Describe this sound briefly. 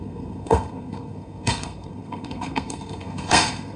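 Scattered light clicks and taps of trading cards and plastic card holders being handled.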